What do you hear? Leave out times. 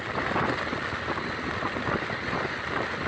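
Yamaha Xeon 125 scooter ridden at speed.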